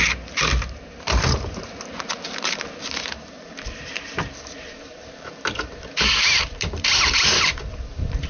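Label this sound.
cordless drill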